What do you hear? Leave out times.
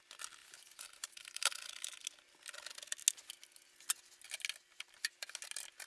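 Sheet-metal access door being fitted back onto a gas furnace cabinet and screwed down: irregular clicks, scrapes and light metal knocks.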